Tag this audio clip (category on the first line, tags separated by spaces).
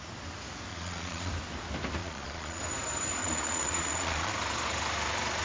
Sound effects > Vehicles
vehicle bus